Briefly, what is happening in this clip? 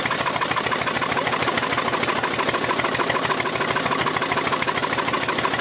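3 HP Ideal hit-and-miss gas engine running with a fast, even beat.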